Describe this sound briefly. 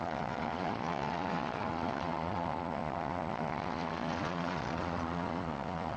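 A train heard in the distance: a steady rumble under street noise.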